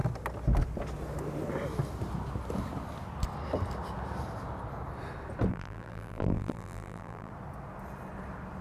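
A car door being handled: a low knock about half a second in, then a couple of sharp knocks around five and a half to six and a half seconds in, the loudest one the door of a Stepway hatchback being shut, over a faint steady outdoor hiss.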